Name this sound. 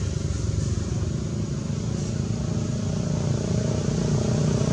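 engine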